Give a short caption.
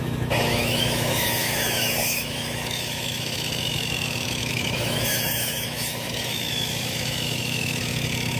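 Timbery M100 bandsaw mill's gas engine running steadily.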